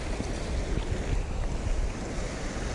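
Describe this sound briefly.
Small waves washing over shoreline rocks, with wind buffeting the microphone in a low, gusting rumble.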